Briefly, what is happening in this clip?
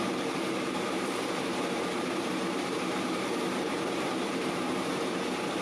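A steady mechanical drone with a low hum in it, with a couple of faint ticks.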